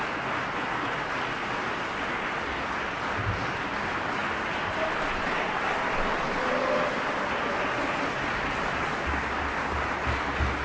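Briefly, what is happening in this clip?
Concert audience applauding steadily.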